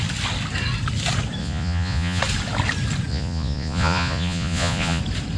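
Water splashing and sloshing in irregular short bursts over a steady low rumble.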